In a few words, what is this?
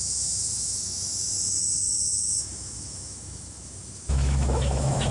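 insects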